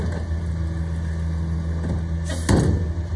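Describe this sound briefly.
Garbage truck with a Curotto-Can cart arm: diesel engine running steadily while the hydraulic arm lifts and tips a cart, with several sharp bangs of the cart being shaken and knocked empty.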